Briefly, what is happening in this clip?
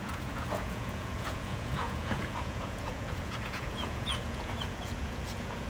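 A bulldog puppy and a black Labrador playing rough together: dog panting and scuffling, with many short, sharp little sounds scattered throughout.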